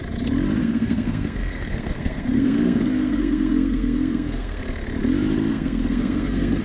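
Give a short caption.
Sherco 300 SE Factory two-stroke enduro motorcycle engine revving up and dropping back again and again as the bike is ridden, the throttle opened and closed in short bursts.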